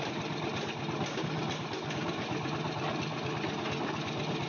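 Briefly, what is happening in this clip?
Concrete mixer running steadily with an even engine drone.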